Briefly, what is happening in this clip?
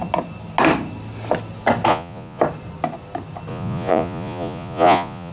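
Irregular sharp clicks and knocks of hard plastic as a screwdriver and hands work the plastic base parts of an Electrolux condenser dryer back into place.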